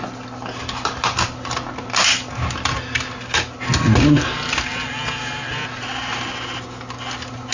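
Clicks and knocks from handling a Sony Hi8 camcorder's opened tape mechanism, with a louder thump about three and a half seconds in as the cassette compartment is pressed shut. A steady whirr from the mechanism follows.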